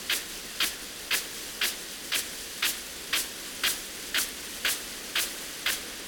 field irrigation system ... parabolic ... Bauer SR 140 ultra sprinkler ... to Bauer Rainstar E irrigation unit ... standing next to the sprinkler ... bless ...
Yorkshire and the Humber, England, United Kingdom